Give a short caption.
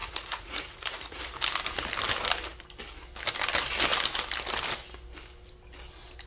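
Plastic-foil chip bag crinkling as it is handled, in several rustling bursts.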